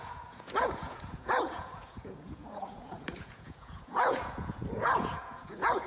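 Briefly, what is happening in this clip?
A Boxer barking in loud, irregular bursts, a dozen or so over half a minute, at a decoy during protection (bite-work) training.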